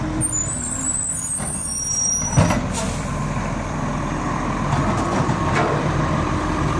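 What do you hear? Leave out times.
Side-loading garbage truck's diesel engine running and revving up and down as it pulls from bin to bin, with several sharp air-brake hisses.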